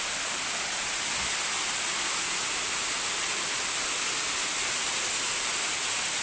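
Steady rush of a waterfall and its stream: an even, unbroken wash of water noise.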